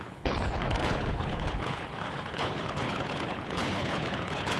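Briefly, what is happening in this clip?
Daytime ground fireworks barrage: a dense, unbroken crackle of countless rapid firecracker bangs merging into one rain-like roar.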